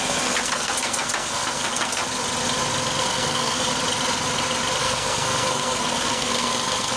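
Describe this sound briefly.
Tractor's diesel engine running steadily, driving a mustard-oil expeller through its PTO shaft.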